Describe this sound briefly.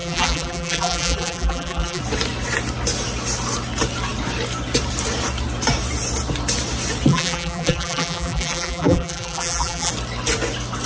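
Silicone spatula stirring thick, wet chocolate crinkle batter in a stainless steel bowl: soft wet squelching, with scattered light scrapes and a few sharper knocks against the bowl.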